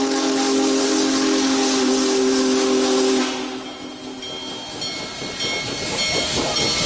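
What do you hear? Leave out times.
Union Pacific Big Boy No. 4014's steam whistle blown in three long blasts, each a chord of several tones at once.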